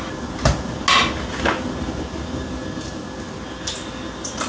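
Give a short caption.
A spoon knocking and scraping against a stainless steel saucepan while stirring a thick cheese sauce, with a few sharp clicks.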